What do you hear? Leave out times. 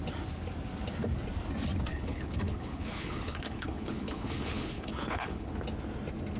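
Cabin sound of a Jaguar I-Pace electric car driving slowly on wet pavement: a steady low road and tyre rumble, with scattered light clicks and taps.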